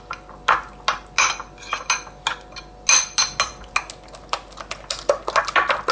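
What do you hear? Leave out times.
Metal spoon beating a raw egg into grated coconut in a china bowl: quick, irregular clinks and scrapes of the spoon against the bowl, with short pauses.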